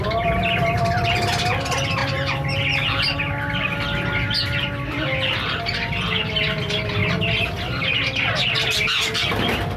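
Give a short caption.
Many caged parrots and parakeets chirping and calling at once in a busy, overlapping chatter. A few long, steady notes sit underneath through most of it.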